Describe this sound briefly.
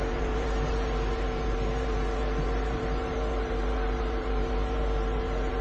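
Steady electrical mains hum with a faint hiss, a flaw in the recording itself.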